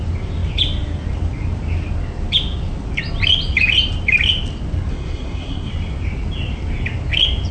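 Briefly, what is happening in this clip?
Birds chirping.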